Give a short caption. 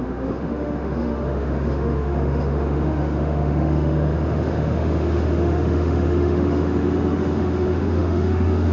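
Concrete mixer truck's diesel engine running and its tyres on the concrete road, heard from inside the cab as it drives along. The engine is a steady hum over road noise.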